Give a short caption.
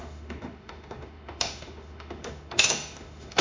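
Plastic fender side vent being pressed into a Range Rover Sport's front wing: a string of sharp plastic clicks and snaps as its clips seat, with a couple of short scrapes.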